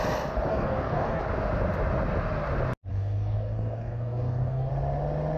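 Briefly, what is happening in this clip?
Chevrolet C7 Corvette Grand Sport's 6.2-litre LT1 V8 heard right at the tailpipes through the stock NPP dual-mode exhaust with its valves closed (Eco/Tour mode), while the car drives.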